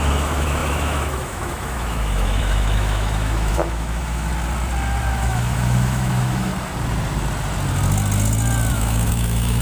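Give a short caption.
Diesel trucks and cars driving slowly past one after another, a continuous low engine rumble with tyre noise.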